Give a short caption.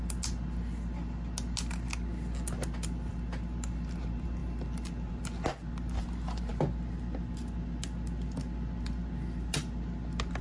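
Scattered sharp clicks and taps of a plastic DVD case being handled: the security sticker peeled off.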